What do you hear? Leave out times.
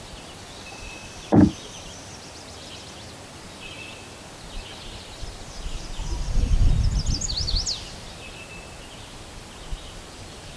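Birds singing on a lakeshore.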